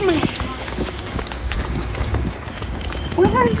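Footsteps on a wooden boardwalk, a faint scatter of knocks, with a short voice sound at the start and a person laughing near the end.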